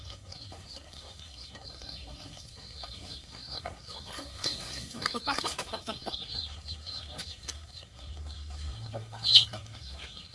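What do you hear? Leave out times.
A flock of young gamefowl chickens foraging and pecking, giving scattered soft clucks and short calls.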